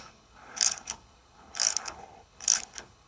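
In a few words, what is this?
ratchet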